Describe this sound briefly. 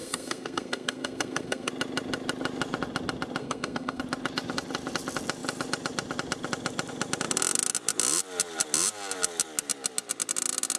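Derbi Senda R X-Race 50cc two-stroke engine running.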